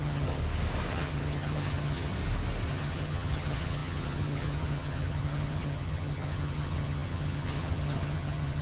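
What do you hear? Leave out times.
Tour boat's engine running steadily with a low rumble, with wind and water noise.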